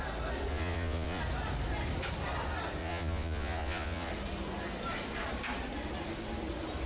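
Nemesis Reborn's inverted roller coaster train standing loaded in its station: a deep steady rumble with a few sharp metallic clanks, about two, three and a half and five and a half seconds in, and riders' voices around it.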